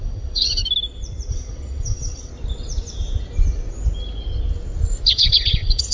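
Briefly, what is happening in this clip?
Small songbirds chirping and twittering faintly in a string of short, high calls.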